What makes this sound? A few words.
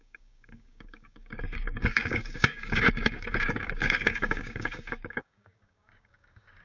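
airsoft gun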